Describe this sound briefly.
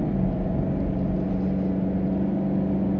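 Steady car noise heard inside the cabin: a low rumble with a constant hum.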